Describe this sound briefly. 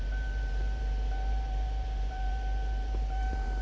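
A 2007 Kia Sportage engine idling in Park, heard from inside the cabin as a steady low rumble. A thin, high whine comes and goes over it.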